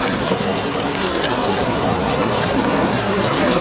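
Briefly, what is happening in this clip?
Shallow river water rushing over gravel close to the microphone.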